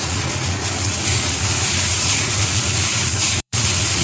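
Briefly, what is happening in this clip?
Hand squeezing and mixing crushed chocolate cake crumbs with melted butter in a paper bowl.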